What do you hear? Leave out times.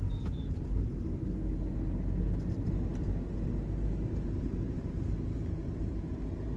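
Steady road and engine rumble of a moving car, heard from inside the cabin.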